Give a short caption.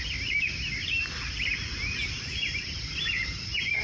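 Dawn birdsong: many short chirps and calls from several birds, over a steady high insect drone.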